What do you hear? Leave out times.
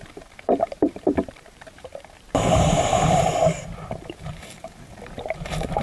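A scuba diver breathing through a regulator underwater.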